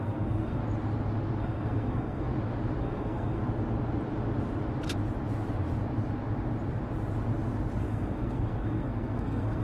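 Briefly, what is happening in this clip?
Steady road and engine noise of a car cruising at highway speed, about 60 mph, with a low rumble of tyres and drivetrain.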